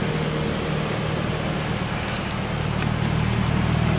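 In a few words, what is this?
engine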